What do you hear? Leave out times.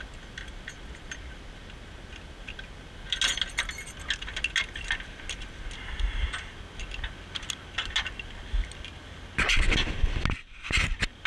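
Metal clinking and rattling of a tow truck's wheel-lift hardware, chains and straps being handled as a towed car is unhooked.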